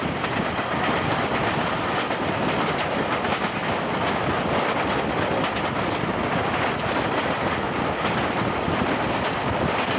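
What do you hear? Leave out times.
Class 504 electric multiple unit running at speed, heard from an open carriage window: the steady noise of the ride with the wheels clattering over the rail joints.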